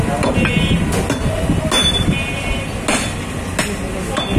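Butcher's cleaver chopping through a cow's leg on a wooden chopping block: about six sharp blows at uneven intervals, some followed by a brief metallic ring.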